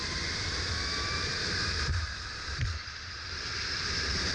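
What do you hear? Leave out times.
Sodi RSX2 electric kart's motor whining on board, its pitch rising and falling with speed through the corners, over a steady low rumble. Two pairs of sharp knocks.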